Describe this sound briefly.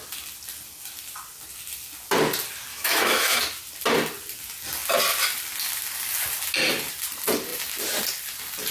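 Eating at a table: scattered sharp clicks and scrapes of chopsticks on a plate and an electric griddle, with chewing, over a faint steady sizzle from the griddle.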